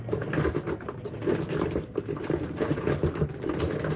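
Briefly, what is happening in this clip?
Makeup products and plastic cases clattering and clicking as they are rummaged through by hand.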